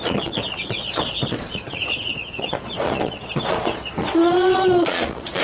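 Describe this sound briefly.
Week-old meat chicks peeping constantly in high chirps.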